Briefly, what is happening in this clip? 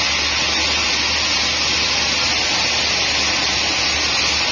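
Large sawmill band saw running steadily as it cuts lengthwise through a teak log fed on a carriage. It makes a loud, even, high-pitched noise over a low motor hum.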